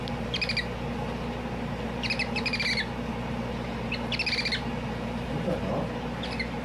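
Baby hedgehog squeaking: four short runs of rapid, high chirping squeaks, about two seconds apart, the last one faint.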